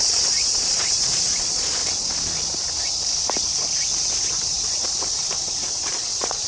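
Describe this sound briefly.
A dense chorus of summer insects.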